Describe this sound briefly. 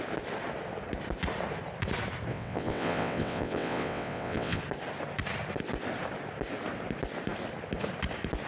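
Fireworks display fired without mortar shells.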